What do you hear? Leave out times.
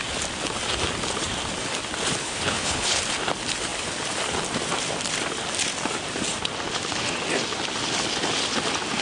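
Steady rustling, scraping and crackling of a casualty drag litter being pulled through tall grass and brush by several people on foot, with their gear jostling.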